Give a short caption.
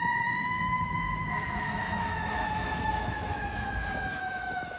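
Fire engine siren wailing in long slow sweeps.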